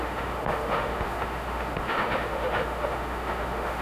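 A few sharp clicks of press camera shutters over a steady low hum, with faint murmuring voices in the background.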